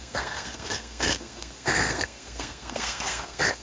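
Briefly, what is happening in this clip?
Fountain pen nib scratching across paper while Hangul is handwritten: a string of short, irregular scratches, one for each pen stroke.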